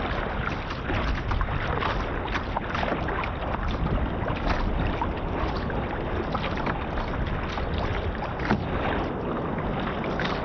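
Stellar S18 G2 sea kayak underway in a force 3–4 wind: steady wind buffeting the microphone with a low rumble, and water splashing and slapping irregularly around the hull and paddle.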